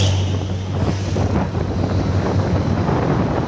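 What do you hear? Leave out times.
Heavy wind noise buffeting the microphone of a moving motorcycle, over the steady low drone of its engine and road noise. The noise swells as an oncoming truck passes close.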